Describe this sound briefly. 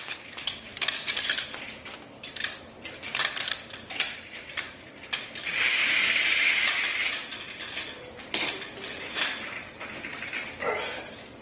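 Irregular clicking and clattering of a vertical blind's metal headrail and hanging vanes as the headrail is pushed sideways in its mounting brackets.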